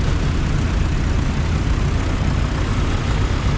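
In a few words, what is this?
tractor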